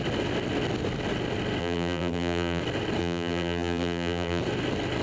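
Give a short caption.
Steady road, tyre and engine noise inside a car's cabin while it cruises at highway speed.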